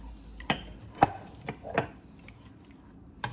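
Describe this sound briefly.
Wooden spoon stirring rice into a tomato and stock liquid in a stainless steel pot.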